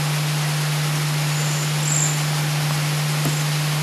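A steady low hum with a few faint, short, high-pitched chirps over it.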